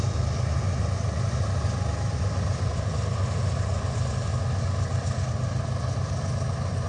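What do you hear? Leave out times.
BNSF diesel-electric freight locomotives working hard upgrade, a loud steady low engine drone under heavy load as they haul a double-stack container train up a steep grade.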